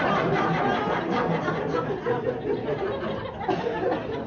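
Audience laughing at a joke, the laughter fading away toward the end.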